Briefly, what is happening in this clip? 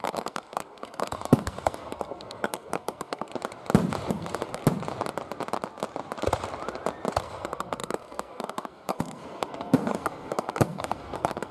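Fireworks display: aerial shells bursting overhead, with dense crackling and many repeated bangs.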